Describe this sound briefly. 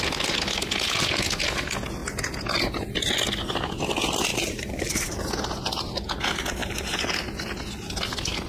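Thin plastic freezer zipper bag crinkling and rustling in the hands, an irregular run of crackles, as it is turned inside out and pulled over a foamcore strip.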